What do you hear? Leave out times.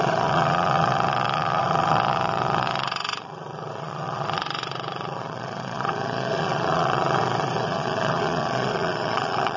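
Scroll saw running with a No. 7 reverse-tooth blade, cutting through a thick cedar block: a steady motor hum under the buzz of the blade chewing through the wood.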